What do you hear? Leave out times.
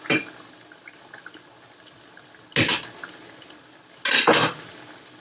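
Sharp knocks of a kitchen knife on a cutting board as garlic cloves are crushed open with the blade.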